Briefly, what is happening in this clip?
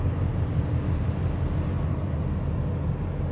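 Deep, steady rumble of a large container ship's engine and machinery as the ship passes close by, with a low buffeting roar mixed in.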